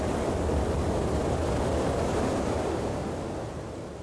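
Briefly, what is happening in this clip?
Rough open sea and wind.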